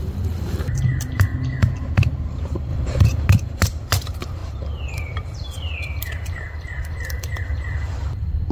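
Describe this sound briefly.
Hatchet chopping into a rotten log and strips of resin-soaked fatwood being torn off it.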